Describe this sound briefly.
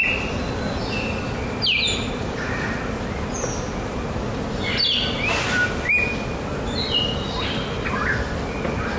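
Tropical forest ambience.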